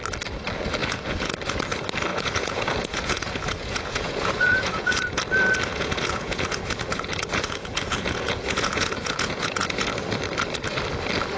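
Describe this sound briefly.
A dog team pulling a wheeled rig at a run over a snow-covered dirt road: a steady crunching and rattling from the wheels and the moving team.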